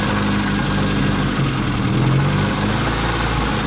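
Tavria engine idling steadily with a knock from inside, which the men take for a failing camshaft; they judge the engine will not hold out.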